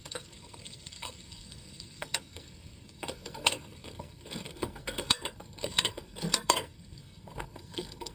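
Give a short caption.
Ratchet wrench clicking in irregular runs as the rear wheel hub's mounting bolts are backed out, with sharp metallic clinks and knocks from the wrench and hub assembly.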